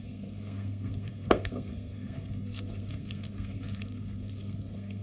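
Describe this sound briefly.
Soft dabbing and light taps of a silicone pastry brush working over fruit halves in a cut-glass dish.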